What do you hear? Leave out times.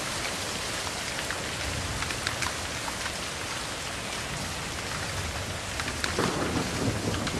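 Steady rain with rolling thunder.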